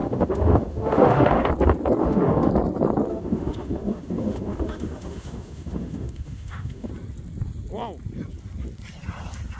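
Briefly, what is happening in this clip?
Moss and grass burning at the edge of an advancing lava flow: a rushing fire sound with crackling and snapping.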